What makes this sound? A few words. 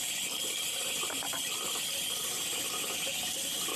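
water tap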